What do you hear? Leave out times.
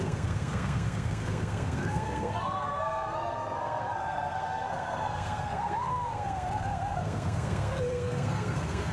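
Steady low rumble of a car idling.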